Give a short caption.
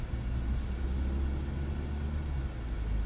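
Steady low rumble of road and running noise inside the cabin of a moving GAC M8 minivan, heard from the rear seat.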